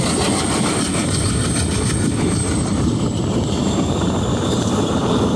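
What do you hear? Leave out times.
Train running along the track: a steady, loud noise of wheels on rail with a dense clatter and no break.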